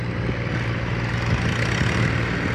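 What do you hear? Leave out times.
Tafe 45DI tractor's diesel engine running steadily in a flooded paddy field.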